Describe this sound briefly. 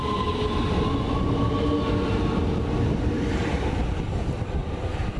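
Class 376 Electrostar electric multiple units accelerating away from the platform: the traction motors whine in several tones that rise steadily in pitch as the train gathers speed, over the rumble of wheels on the rails.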